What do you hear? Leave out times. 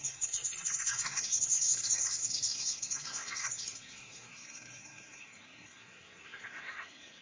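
Wetland birds calling.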